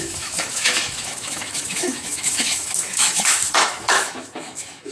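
Pug dog making short sounds while at play, with three sharp knocks between about three and a half and four seconds in.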